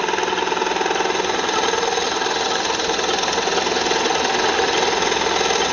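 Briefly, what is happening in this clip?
Drill press running, its 3/4-inch Forstner bit boring into a hardwood block.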